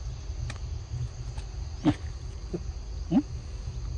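Steady high buzz of insects, over a constant low rumble, with two short louder sounds that slide in pitch about two seconds and three and a half seconds in.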